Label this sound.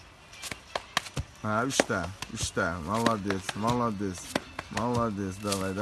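hand slaps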